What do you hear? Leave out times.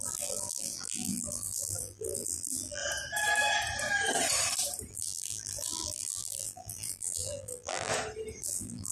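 Ten-day-old kittens mewing.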